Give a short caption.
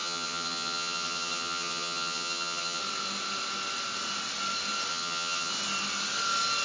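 Biesse Rover 20 CNC router running.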